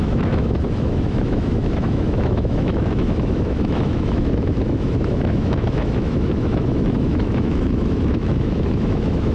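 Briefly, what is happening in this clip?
Steady wind buffeting on the microphone of a camera riding on a moving motorcycle: a constant low rushing at road speed.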